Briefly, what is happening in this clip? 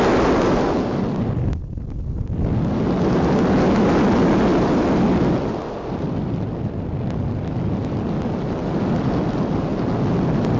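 Loud wind noise on the onboard camera microphone of an RC plane in flight: a steady rush that swells and eases.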